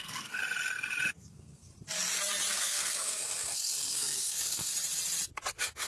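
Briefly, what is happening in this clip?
Metalworking sounds on a steel sword blade.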